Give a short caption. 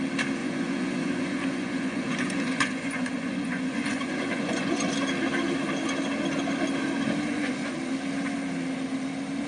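Kobelco SK045 mini excavator's diesel engine running steadily while it digs.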